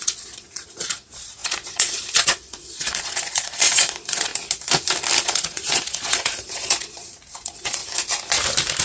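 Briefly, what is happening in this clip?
Clear plastic card sleeves crinkling and rustling as cards are slid into them and handled, in irregular bursts with short pauses between.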